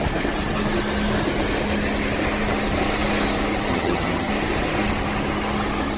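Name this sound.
surf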